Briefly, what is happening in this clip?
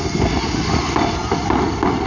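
Aerial fireworks bursting in the sky.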